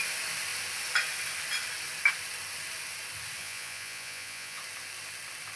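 Chopped onions sizzling in hot olive oil in a frying pan, with tomato pulp just added; the sizzle fades slowly. A few sharp clicks of a metal spatula against the pan come in the first couple of seconds.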